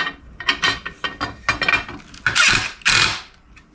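Metal parts of an aluminium floor jack clicking and rattling as its side frame plate is worked off the jack body, with two longer, louder clatters about two and a half and three seconds in.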